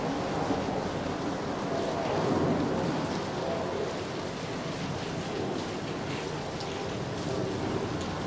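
Steady rain falling, an even hiss with scattered close drops ticking through it.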